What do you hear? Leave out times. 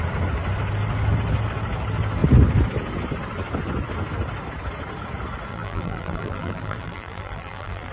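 Cummins ISX15 diesel engine of an International 9900i truck tractor idling steadily.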